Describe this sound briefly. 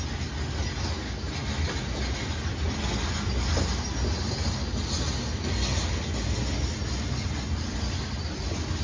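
CSX freight train of open-top hopper cars rolling past.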